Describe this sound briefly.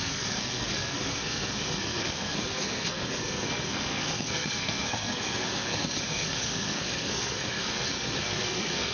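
A long rake of loaded engineering ballast wagons rolling past behind a Class 66 diesel locomotive, its wheels running steadily on the rails.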